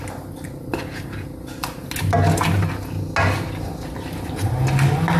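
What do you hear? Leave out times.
Plastic spatula scraping and knocking against a nonstick wok as a coconut-milk fish curry is stirred: irregular light clicks and scrapes.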